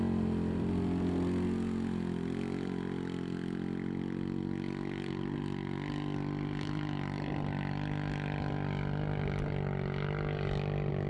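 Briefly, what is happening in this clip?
Off-road side-by-side engine revving up as it pulls away on sand.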